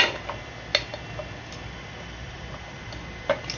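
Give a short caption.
A few short, sharp clicks and clinks of hard plastic and metal fan parts and hand tools being handled while a ceiling fan motor is put back together.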